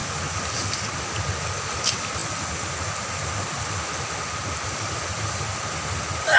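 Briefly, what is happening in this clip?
Steady rush of water pouring over small stone weir waterfalls into a rocky river.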